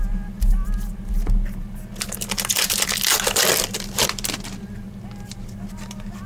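Foil trading-card pack being torn open, a burst of ripping and crinkling wrapper about two to four and a half seconds in.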